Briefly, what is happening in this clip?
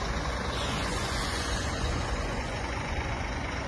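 Scania P380 tow truck's diesel engine running steadily, with traffic passing on the highway.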